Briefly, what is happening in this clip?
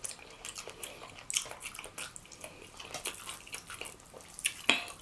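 Close-up wet chewing and lip-smacking from sloppy eating with the fingers, a steady run of small clicks and slurps.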